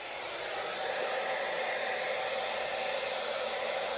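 Hair dryer blowing across wet acrylic pour paint, switched on near the start and building to a steady rushing blow over the first second.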